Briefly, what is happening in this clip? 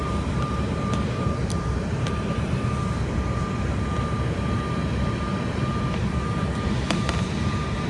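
Jet airliner cabin noise on descent: a steady low rumble of the engines and airflow.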